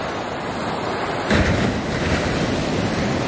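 Ocean surf washing onto a beach: a steady rush of foaming water, with a wave breaking and crashing louder about one and a half seconds in.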